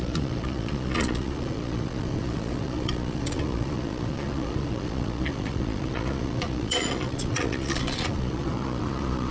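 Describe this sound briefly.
Scattered metallic clicks and clinks of a socket wrench and extension on the bolts of an engine oil pan as it is tightened up against fresh sealant.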